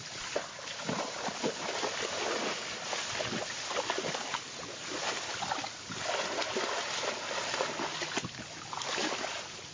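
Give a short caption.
Water splashing and sloshing with rice stalks brushing and rustling, as a person wades and moves through a flooded rice paddy; a steady run of irregular splashes.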